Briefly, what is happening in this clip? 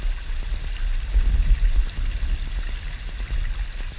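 A small rocky river running over stones, under a low, uneven rumble.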